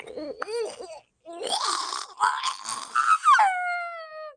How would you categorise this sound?
Speech > Solo speech